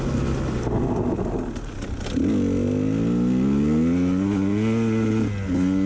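2019 KTM 150 XC-W two-stroke dirt bike engine running while being ridden. The revs climb steadily for about three seconds, drop briefly about five seconds in, then pick up again.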